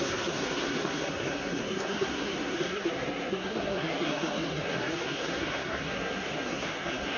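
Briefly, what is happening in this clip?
Electric motors and gearboxes of several radio-controlled scale crawlers running steadily as they drive through mud and water.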